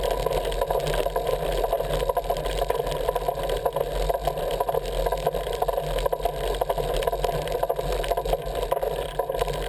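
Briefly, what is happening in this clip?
Wheels rolling fast over rough asphalt, a steady rolling noise with a constant rattle and low rumble.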